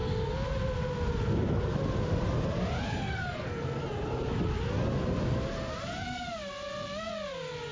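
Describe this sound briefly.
FPV quadcopter's brushless motors and propellers whining, the pitch rising and falling repeatedly as the throttle changes, heard from the onboard camera.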